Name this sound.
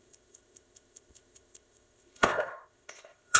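pot stirring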